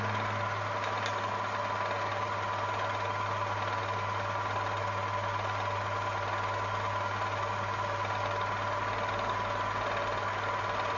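Milling machine spindle running steadily, a low hum with a steady higher tone, as the end mill feeds down into a metal block to cut a hole. Near the end a loud hiss lasts about a second.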